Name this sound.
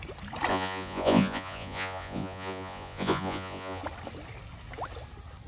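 fish splashing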